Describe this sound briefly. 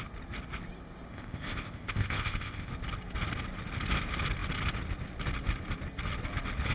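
Wind buffeting the microphone of an open-sided jeep driving along a paved road, over a steady rumble of engine and tyres.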